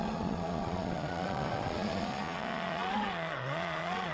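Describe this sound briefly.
FPV racing quadcopter's brushless motors heard through its onboard camera: a loud buzzing whine that rises and falls in pitch continually with the throttle as it flies low and fast.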